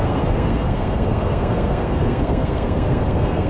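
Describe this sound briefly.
Steady road and wind noise from a car driving along a highway: a dense, even rush of tyres on tarmac and air, heaviest in the low range.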